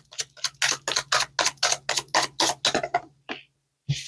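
Tarot cards being shuffled by hand: a quick run of crisp card slaps, about five a second, that stops a little after three seconds, followed by a couple of short rustles of the deck.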